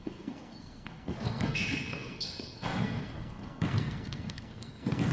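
Basketball bouncing on a hardwood gym floor during a shooting drill: several separate thuds about a second apart, with a few short high squeaks of sneakers on the court.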